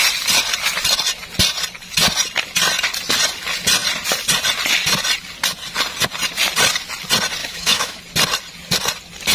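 A metal digging tool chopping and scraping into earth, with irregular sharp strikes several times a second.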